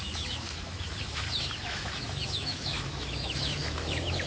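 Many birds chirping together: a dense, continuous chatter of short, high, downward-sliding chirps that gets busier toward the end, over a low steady rumble.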